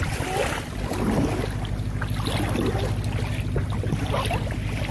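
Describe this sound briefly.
Kayak paddles dipping and splashing in calm sea water, with irregular drips and slaps.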